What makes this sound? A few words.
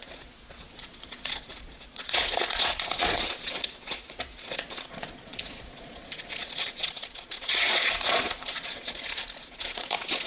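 card pack wrapper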